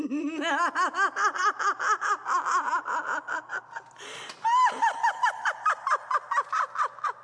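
A person laughing in one long cackle of quick 'ha-ha' bursts, about four a second. About two-thirds of the way through, the voice jumps much higher and stays there.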